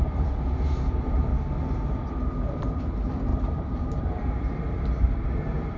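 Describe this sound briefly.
Tram running along its rails, heard from on board: a steady low rumble of wheels on track, with a faint whine that slowly rises and falls in pitch and a few light clicks.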